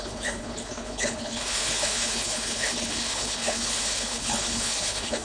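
Electric potter's wheel running with a steady hum while a wooden throwing stick is held against the base of a freshly thrown bowl, cutting in underneath it. A soft scraping hiss comes in about one and a half seconds in and stops near the end.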